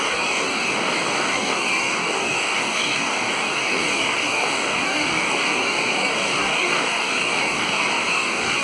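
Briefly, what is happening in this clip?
Steady, unbroken hiss that holds the same level throughout, strongest in the upper-middle range.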